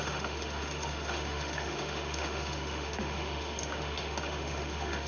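Used isopropyl alcohol poured from a plastic bottle into a plastic funnel lined with paint filter paper, trickling and dripping softly through the filter into the bottle below. A small sharp tick about three seconds in.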